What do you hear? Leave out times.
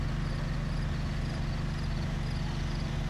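Mobile crane's diesel engine running steadily.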